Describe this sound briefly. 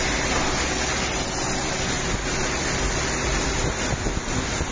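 Steady road noise of traffic on a wet road, heard from inside a moving car.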